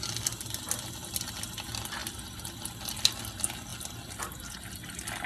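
Faucet running a thin, steady stream into a stainless steel sink, splashing over a glass microscope slide held under it to rinse off Gram stain.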